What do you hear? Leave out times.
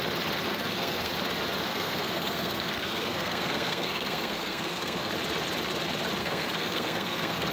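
US Coast Guard Jayhawk rescue helicopter hovering close by, a loud steady rush of rotor and turbine noise with a fast low beating from the blades.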